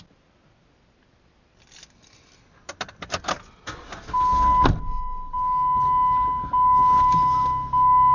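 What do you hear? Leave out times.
Keys jangling and clicks in a Jeep Wrangler's cabin.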